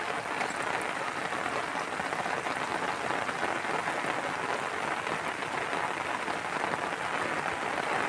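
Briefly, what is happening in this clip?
Heavy rain falling steadily, an even wash of drops without a break.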